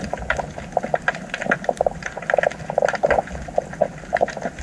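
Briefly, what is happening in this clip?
Underwater sound picked up by a submerged camera among fish swarming a baited rig: a continuous crackle of small clicks and pops, with short rasping, pulsing bursts swelling up several times.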